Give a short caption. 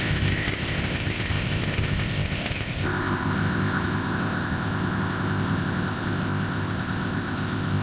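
Small gasoline-engine water pumps running steadily at a constant speed, with water gushing from their discharge pipes.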